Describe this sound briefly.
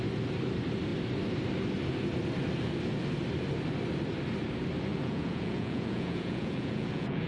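Steady, loud running noise of a cereal-flake extrusion line's machinery: motors, extruder and conveying equipment making a dense, even hum-and-rush with no distinct strokes.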